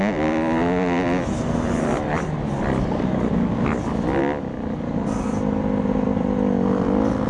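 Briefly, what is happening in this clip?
Honda CRF150R's four-stroke single-cylinder engine under race riding, revving hard and dropping back over and over.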